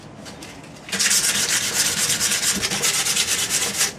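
Hand sanding of the ash chair's wood to take off pencil marks: rapid back-and-forth rubbing strokes that start about a second in and break off briefly near the end.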